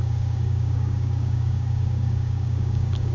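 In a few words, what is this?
hum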